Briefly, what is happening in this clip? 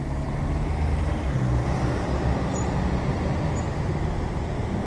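Steady low rumble of a motor vehicle engine running, with street traffic noise.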